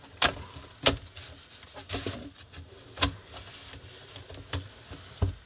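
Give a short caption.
Sharp plastic clicks and taps, about six in all at irregular intervals, as a laptop's LCD panel and plastic screen bezel are handled and pressed along the frame.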